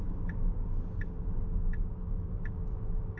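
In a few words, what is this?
turn signal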